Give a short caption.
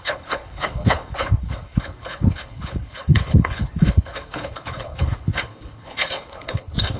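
Irregular clicks, taps and knocks of hand tools on metal parts being worked.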